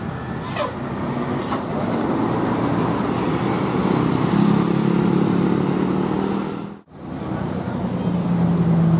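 Large diesel tour buses and motorbikes passing round a bend, a steady low engine drone over road noise, with the sound dropping out briefly about seven seconds in.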